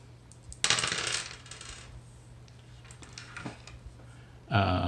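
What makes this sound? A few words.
dice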